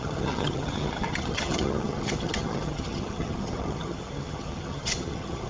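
Lock pick and tension wrench clicking and scraping against the pins inside a transparent cutaway practice padlock, as the lock is picked. The sound is a scatter of small, sharp clicks, with a slightly louder one about four and a half seconds in.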